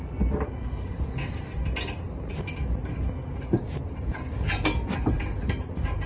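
Scattered metal clicks and clinks from the steel pins and latch handles at the base of a B&W Companion fifth-wheel hitch being worked by hand, as the hitch is unlatched from the truck-bed mounts for removal.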